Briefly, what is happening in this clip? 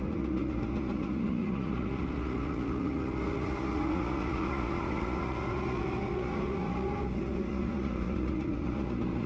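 Pro Truck race engine heard from inside the cab at racing speed.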